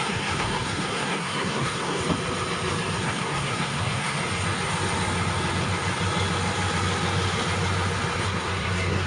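Large vertical band saw running steadily while short green logs are pushed through its blade and cross-cut, a constant machine noise with a low hum underneath.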